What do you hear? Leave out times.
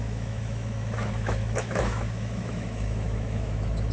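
New Holland Kobelco E50.2 mini excavator's diesel engine running steadily under digging load. Sharp knocks from the bucket come a few times.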